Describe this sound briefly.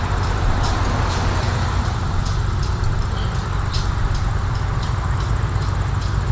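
Old steel P70 passenger car rolling slowly on a rusty siding track: scattered light clicks and knocks over a low rumble.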